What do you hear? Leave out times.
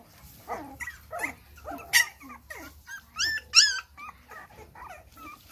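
Young puppy whimpering in a string of short, high-pitched cries.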